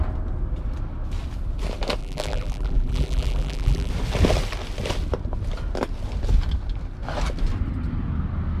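Plastic trash bags rustling in short bursts as gloved hands rummage through a dumpster, the loudest rustle about halfway through, over a steady low rumble.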